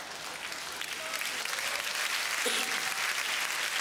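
Theatre audience applauding after a punchline, a dense patter of many hands clapping that grows a little louder about one and a half seconds in.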